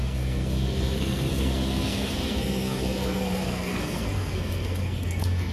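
An engine running steadily, its hum dropping lower about four seconds in. Faint short bird chirps come near the end.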